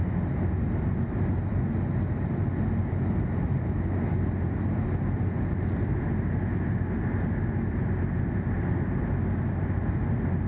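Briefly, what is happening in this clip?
Steady low rumble inside the passenger cabin of an E7 series Shinkansen running at speed.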